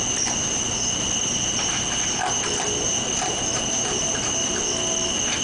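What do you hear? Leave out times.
A raccoon eating dry food from a plate.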